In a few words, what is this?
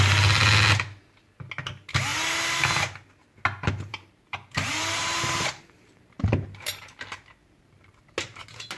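power drill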